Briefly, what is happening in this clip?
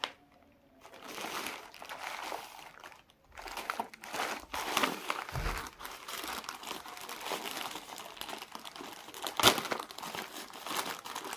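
Plastic Flipkart courier mailer being crinkled and torn open by hand.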